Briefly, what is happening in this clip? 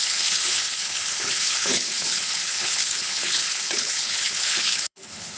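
Sliced onions, potato pieces and garlic paste sizzling in hot mustard oil in a kadai, stirred with a wooden spatula that scrapes and knocks against the pan.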